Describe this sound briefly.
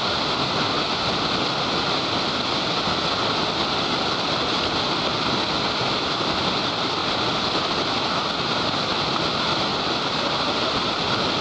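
Whitewater rapids rushing over and around boulders, a steady, unbroken wash of churning river water.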